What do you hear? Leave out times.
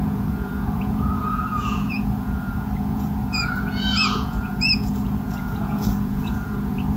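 Hours-old quail chicks giving a few faint, short peeps.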